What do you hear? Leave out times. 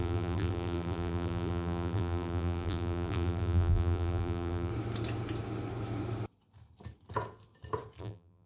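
Breaded cheese balls deep-frying in a saucepan of hot oil: a steady bubbling sizzle with fine crackles over a low hum.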